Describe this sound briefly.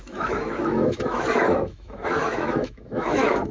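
Blue-and-yellow macaws screeching.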